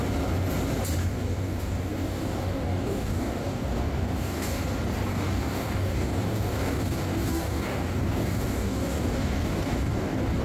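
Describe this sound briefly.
Steady din of seafood-processing machinery running, a constant low hum under a wash of noise, with irregular metallic clinks and clanks from the chain conveyor and plastic baskets.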